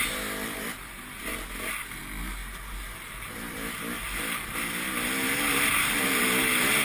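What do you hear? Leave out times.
Dirt bike engine heard from the rider's helmet camera, its pitch rising and falling again and again as it accelerates, changes gear and backs off, with wind buffeting the microphone.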